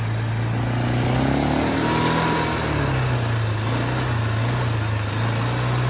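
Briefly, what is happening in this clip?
Small motorbike engine running during a ride, its pitch rising and falling as the throttle opens and eases off several times, over steady wind and road noise.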